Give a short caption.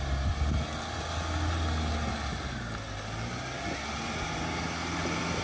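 Mahindra Thar engine running steadily at low revs as the SUV pulls up a slippery off-road track.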